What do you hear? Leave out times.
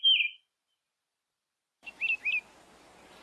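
Tufted titmouse singing.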